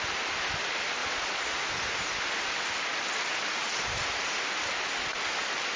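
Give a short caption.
Steady outdoor ambience, an even hiss, with a few faint light clicks and ticks.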